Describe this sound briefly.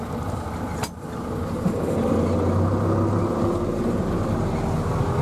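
Tractor engine running steadily, heard from inside the cab while driving.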